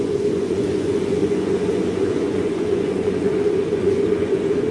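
A steady mechanical hum with a constant low drone and a wide hiss above it, like an appliance motor or fan running.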